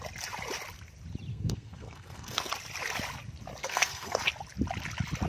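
Bare feet wading through shallow muddy water, sloshing and squelching in uneven steps, with one sharp click about one and a half seconds in.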